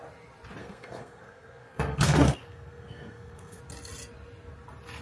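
Metal spatula and baking sheet clinking and scraping against a wire cooling rack as cookies are lifted across, with small taps throughout and one louder clatter about one and a half seconds in.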